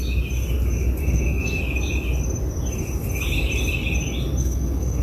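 Crickets and other night insects calling: a high chirp pulsing at an even rate throughout, with a lower trill that comes and goes in stretches, over a steady low rumble.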